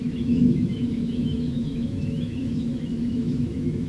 Hvězda early spring morning
at 5 AM in the park Hvezda, with birds and distant airplane